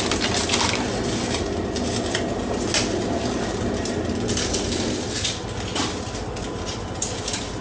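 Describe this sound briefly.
Scattered light scrapes, clicks and rustles of an onion being peeled and trimmed with a knife, over a faint steady hum.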